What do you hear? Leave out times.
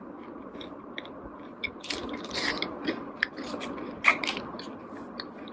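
A person chewing a mouthful of Kit Kat Zebra, a dark and white chocolate bar with very little wafer.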